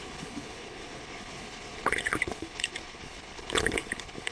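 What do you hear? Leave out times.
Water sloshing and bubbling around a camera held just below the sea surface, heard through the water.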